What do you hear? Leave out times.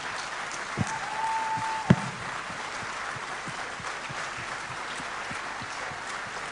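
A standing crowd applauding steadily in a long ovation.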